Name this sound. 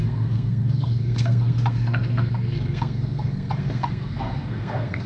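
junglefowl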